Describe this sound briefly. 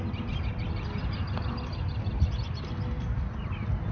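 Wind rumbling on the microphone, with birds chirping.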